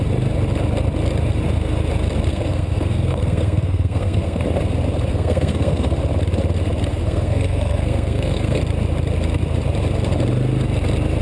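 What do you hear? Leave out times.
Honda TRX 90 quad's small single-cylinder four-stroke engine running steadily as the ATV rides along a dirt trail, heard from the rider's helmet.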